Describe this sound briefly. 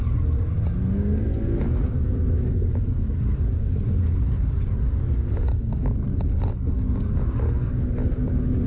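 Mitsubishi Lancer's engine heard from inside the cabin, driven hard through a cone course: the revs climb and fall back again and again under a constant low rumble of engine and road noise. Scattered sharp knocks and clicks are heard throughout.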